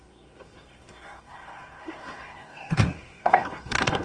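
Chickens clucking and squawking, with a few short, loud calls in the second half.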